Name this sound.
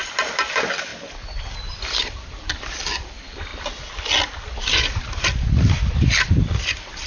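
trowel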